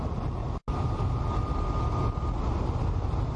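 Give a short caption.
Steady cabin noise of a light aircraft in flight: engine and airflow noise, heaviest in the low end.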